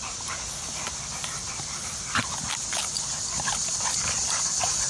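Bully dogs tugging and shaking a rubber tug toy between them, scuffling on grass, without growls. From about two and a half seconds in comes a run of sharp clicks and rattles.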